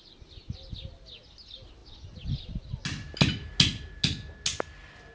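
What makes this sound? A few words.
stone cracking walnuts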